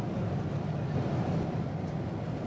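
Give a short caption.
Steady cabin noise of a Boeing 747-8 in cruise, heard from inside the cabin: an even, deep rush of airflow and engine noise with no change in level.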